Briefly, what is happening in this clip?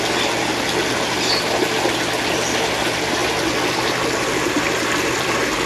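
Steady trickling and splashing of water running into a fish pond.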